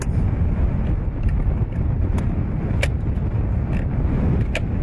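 Sharp metallic clicks, a dozen or so spread irregularly, of .50 BMG cartridges being pressed into a Barrett M82/M107 box magazine. Behind them runs a loud, low, gusty rumble of wind on the microphone.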